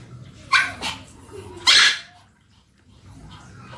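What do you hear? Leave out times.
Three sharp, bark-like animal calls, the third the loudest.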